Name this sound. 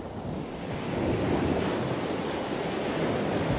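ocean waves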